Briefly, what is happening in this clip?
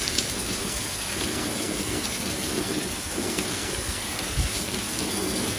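Heavy thunderstorm downpour: a steady rush of rain pounding the lawn, pavement and parked cars.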